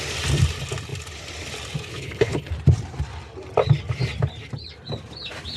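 Ducklings peeping, a run of short high calls repeated about twice a second from about three and a half seconds in. Before that, rustling and a few sharp knocks.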